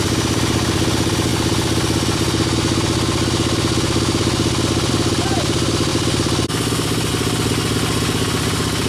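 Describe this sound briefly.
Large band sawmill running and cutting through pine timber: a steady, loud machine drone with the blade's hiss in the wood, unchanging throughout.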